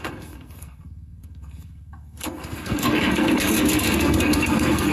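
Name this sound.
wood chipper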